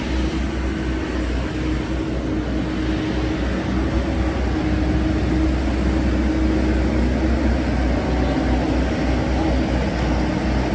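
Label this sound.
paver engine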